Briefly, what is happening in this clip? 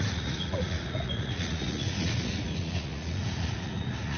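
Freight train of boxcars and open gondolas rolling past, its steel wheels squealing in short, high, overlapping tones over a steady low rumble.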